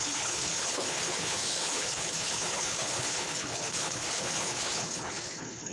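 Clear plastic bag crinkling and rustling as it is handled, its contents of dried okazi (afang) leaves shifting inside. It starts abruptly just after the beginning and stops about a second before the end.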